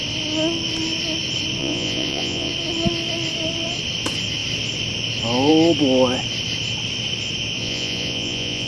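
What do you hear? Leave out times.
Crickets singing in a steady, unbroken night chorus.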